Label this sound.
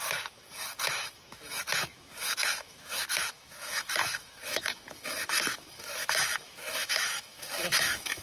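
knife cutting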